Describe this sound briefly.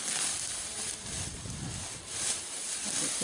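Dry grass and weeds rustling and tearing as they are pulled by gloved hands while clearing a drainage ditch, in a string of irregular rustles.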